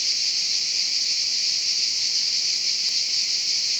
Вирпазар, Montenegro - Swamp near Virpazar
On my way to a camp near Virpazar, Montenegro, I stopped on the dusty road and listened to the sound of the swamp.